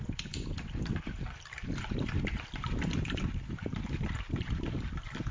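Water poured from a plastic bottle splashing and gurgling into a plastic bowl of frothy liquid mixture while a metal spoon stirs it.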